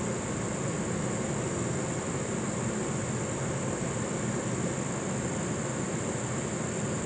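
Steady, high-pitched chorus of insects calling without pause, over a low, even background rumble.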